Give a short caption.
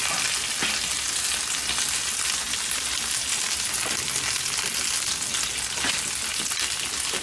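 Hot oven-baked chicken drumsticks on a sheet pan sizzling with a steady crackle as buffalo sauce and melted butter are brushed onto them, with scattered small pops.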